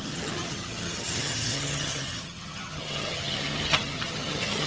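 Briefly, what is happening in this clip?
Small tractor engine running and revving up and down, its pitch rising and falling again and again.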